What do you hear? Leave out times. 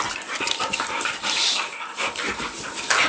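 Two dogs play-fighting on a sofa: breathing and scuffling in irregular bursts.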